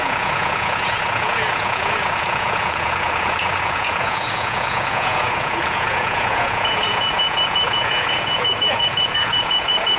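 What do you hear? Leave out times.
Fire apparatus diesel engine running steadily.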